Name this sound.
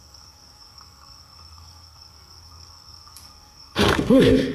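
ambient whine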